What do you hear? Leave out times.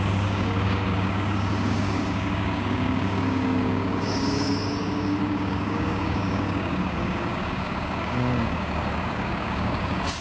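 Hino 268 box truck's six-cylinder diesel engine idling steadily.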